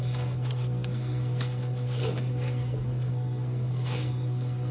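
A kitchen knife slicing through a tomato on a wooden cutting board: a few faint soft cuts and taps over a steady low hum.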